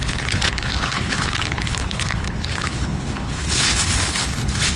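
Brown paper food wrapper crinkling and crackling as it is folded up by hand, followed about three and a half seconds in by a thin plastic bag rustling as the wrapped paper is pushed into it.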